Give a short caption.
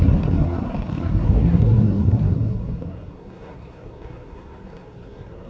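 Engine and propeller of a radio-controlled Giles 202 aerobatic model plane in flight, one engine note whose pitch slides up and down as it manoeuvres. It grows louder.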